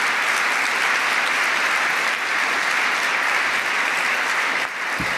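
Audience applauding: steady clapping from a crowd that eases off a little about five seconds in.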